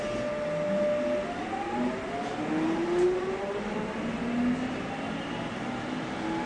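Alstom 1996 Stock tube train accelerating, heard from inside the carriage: a steady whine from the traction equipment, then several whining tones that rise in pitch one after another, over the running rumble of the train.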